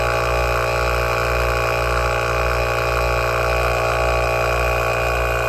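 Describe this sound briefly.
12V piston air compressor (Heyner Big Air 40L Pro) running steadily under load as it inflates a flat van tyre, with the van's engine idling underneath it. The motor's hum has an even low pulse.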